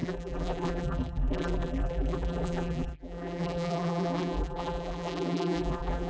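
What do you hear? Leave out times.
Mountain bike descending a rough dirt forest trail: a continuous rumble of tyres over dirt and roots with wind on the microphone, broken by frequent knocks and rattles of the bike over bumps.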